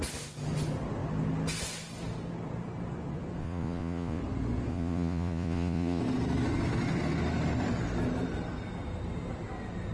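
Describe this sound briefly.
Hybrid transit bus running.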